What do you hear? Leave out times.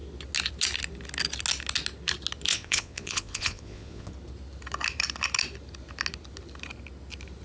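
Small toy cars being handled in the fingers.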